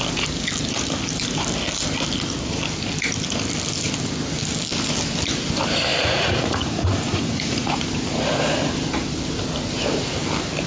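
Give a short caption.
A person chewing crunchy food close to the microphone.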